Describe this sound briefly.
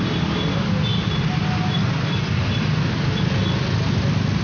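Dense urban road traffic passing close by, mostly motor scooters with cars and a minibus: a steady wash of small engines and tyre noise.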